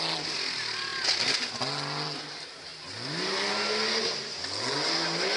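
Tough truck's engine revving hard several times as it drives the dirt course, its pitch climbing with each burst, with a brief lull near the middle.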